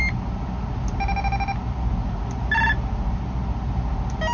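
AnyTone AT-6666 CB radio playing its roger beep tones as the roger beep setting is stepped through: a short run of beeps at the start, a steady tone about a second in, a short tone near three seconds, and a quick rising run of beeps near the end.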